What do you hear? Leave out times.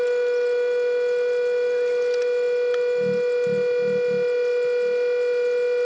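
A steady buzzing tone held at one pitch, with a stack of overtones and no change in level. A few faint low thuds sit under it.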